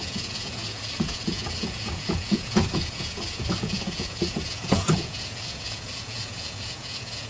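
A run of light, irregular knocks and taps, like objects being handled and set down, over a steady low hum; the loudest taps come about two and a half seconds in and again about four and a half seconds in.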